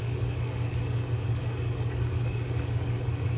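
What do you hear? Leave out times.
Steady low hum of a motor or fan running in the room.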